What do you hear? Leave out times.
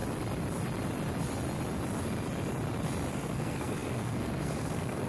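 Motorcycle cruising at highway speed: a steady, loud rush of wind and engine noise.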